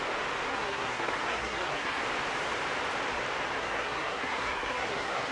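Steady rushing of running water, even in level throughout.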